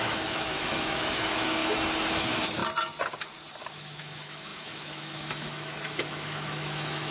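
Automatic padlock-shell drilling machine running: a steady motor hum under dense machining noise, with a cluster of sharp metal clanks a little past two and a half seconds in, after which the running is quieter.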